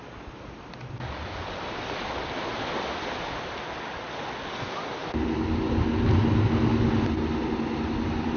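Waves washing on a rocky shore with wind on the microphone. About five seconds in it changes abruptly to surf on a beach, louder, with a steady low hum underneath.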